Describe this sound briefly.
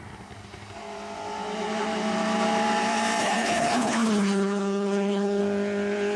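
Small rally cars' engines revving hard through the gears as they drive past at stage speed. The pitch climbs and drops repeatedly.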